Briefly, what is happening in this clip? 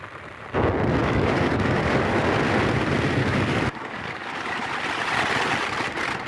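Heavy wind gusting on the microphone, a rushing noise that rises and falls.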